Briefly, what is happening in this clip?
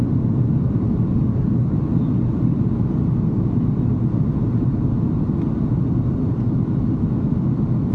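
Steady low rumble of engine and airflow noise inside the cabin of an Airbus A330-243 climbing out after takeoff, from its Rolls-Royce Trent 700 engines.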